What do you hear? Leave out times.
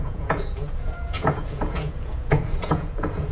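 A bench vise being closed lightly on a shock absorber's seal housing to align the new seal: a string of irregular metal clicks and knocks.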